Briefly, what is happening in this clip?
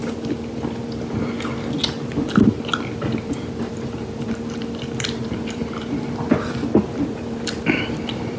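A man biting and chewing braised duck wings held in his hands, with many short sharp clicks at irregular intervals.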